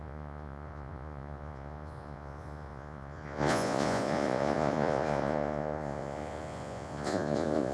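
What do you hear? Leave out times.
Freight train of tank wagons rolling slowly through a station over a steady low rumble.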